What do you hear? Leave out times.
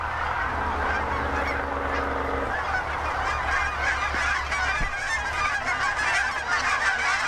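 A large flock of Canada geese flying overhead, many birds honking at once in a dense, continuous chorus, with a low steady hum underneath.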